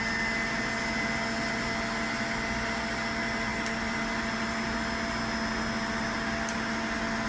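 A small electric motor or fan runs steadily, giving a hum with a hiss over it. Over it, diagonal cutters snip the leads of soldered capacitors, two faint sharp clicks about three and a half and six and a half seconds in.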